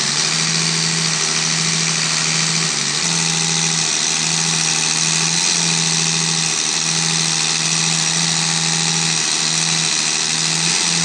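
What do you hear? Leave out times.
Diesel injection pump test bench driving a six-cylinder in-line Mercedes injection pump: a steady machine hum with a hiss over it. The pump is delivering fuel into the bench's graduated measuring glasses during calibration.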